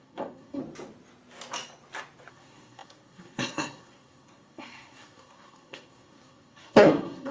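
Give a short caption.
Scattered metal clanks and knocks of hand tools and front-suspension parts being handled and fitted.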